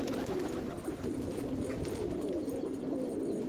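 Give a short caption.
A flock of domestic pigeons cooing, many low coos overlapping into a continuous chorus.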